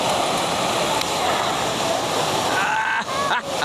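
Water rushing and splashing steadily through a log flume ride's channel. Near the end a person's voice cuts in over it.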